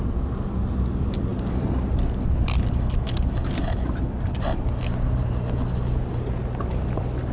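Scattered soft scrapes and clicks of close handling, the fishing rod and a caught spiny lobster being held and moved, over a steady low rumble.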